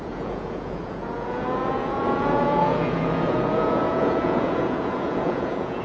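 Car engine accelerating, its pitch rising steadily for a few seconds as it grows louder.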